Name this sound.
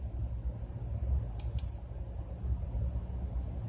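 computer mouse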